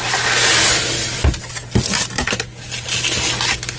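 Cardboard mailer box being opened and unpacked by hand: a rustling scrape lasting about a second, then a scatter of light knocks and taps as the contents are lifted out.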